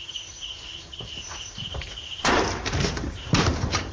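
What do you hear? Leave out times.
Crickets chirping steadily at night.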